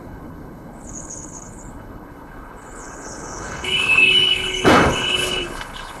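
A car horn sounds for about two seconds, and partway through it comes a single loud crash of one SUV hitting another, the loudest sound here. A steady hiss of street noise runs beneath.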